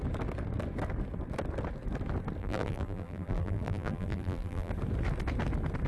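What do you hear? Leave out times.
Wind buffeting the microphone of a Garmin VIRB 360 camera riding on a road bike at speed, under a dense run of irregular clicks and knocks from the camera mount and bike rattling over the road.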